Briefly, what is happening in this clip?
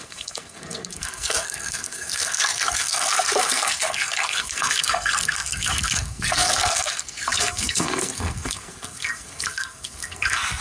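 Vinegar pouring and splashing into a plastic tub over a rusty cast-iron toilet cistern.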